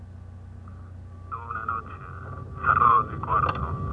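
A faint steady electrical hum, then about a second and a half in a person's voice starts, getting louder near the end.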